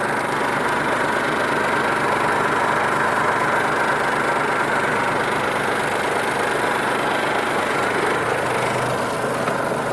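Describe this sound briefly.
Scania 112 truck's 11-litre straight-six diesel running steadily, heard from inside the cab.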